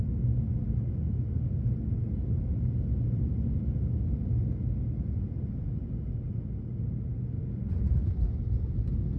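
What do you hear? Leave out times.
Boeing 737 MAX cabin noise as the airliner touches down and rolls out on the runway: a loud, steady rumble of its CFM LEAP-1B engines and the wheels on the runway.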